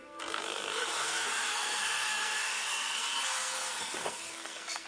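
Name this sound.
electric drill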